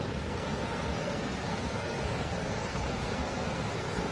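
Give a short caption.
Ocean surf breaking and washing over the shallows of a sandy beach, heard as a steady, even rush of noise.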